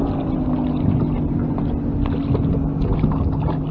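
Electric trolling motor humming steadily as it holds the boat on spot-lock, over wind rumble on the microphone. Scattered small splashes from a hooked crappie being reeled to the boat.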